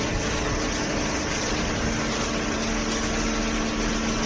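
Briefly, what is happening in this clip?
Automatic horizontal cardboard baler line running: a steady machine hum from its hydraulic pump and feed conveyor, with a few irregular low thumps.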